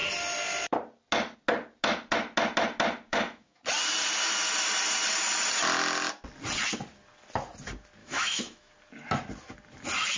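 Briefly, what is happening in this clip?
Woodworking sounds cut together: a power tool running steadily.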